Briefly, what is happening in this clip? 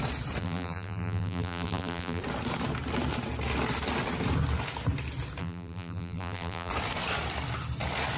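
Clear plastic wrapping and thin plastic gloves rustling and crinkling as the wrap is pulled off a cylindrical appliance.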